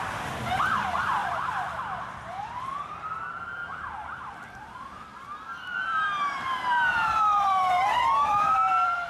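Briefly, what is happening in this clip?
Sirens of police SUVs responding with lights and sirens.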